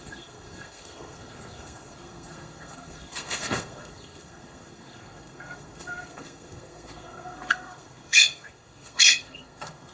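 Pheasants calling in an aviary: two loud, sharp calls about a second apart near the end, with a shorter call just before them. About three and a half seconds in there is a brief rustle.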